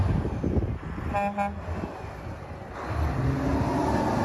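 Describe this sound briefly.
Straight-piped semi-truck diesel engines pulling trailers away, loud and deep, the exhaust note climbing and dropping back with each gear shift as several trucks in turn accelerate past.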